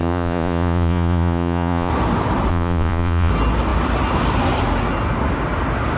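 Street traffic: a steady rumble of cars, with one car passing close by about halfway through.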